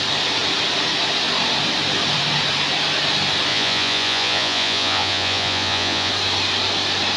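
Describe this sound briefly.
Sino Star touchless car wash rinsing a car: high-pressure water jets from the moving overhead arm hiss steadily against the bodywork over a low pump-motor hum.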